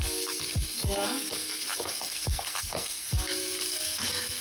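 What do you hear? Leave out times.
Chopped onion and garlic sizzling in a little olive oil in a non-stick frying pan. Throughout, a metal spatula stirring them scrapes and clicks against the pan at an irregular pace.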